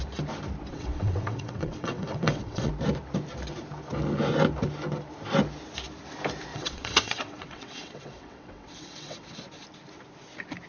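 A 15 cm square of origami paper being folded and creased by hand: rustling and crinkling, with sharp crackles as the folds are pressed flat and one louder crackle past the middle.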